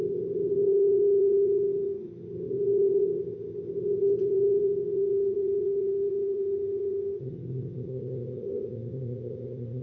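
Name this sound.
singing bowl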